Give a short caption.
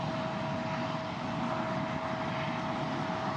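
A train running past on the curve: a continuous rumble and rattle of wheels on rail.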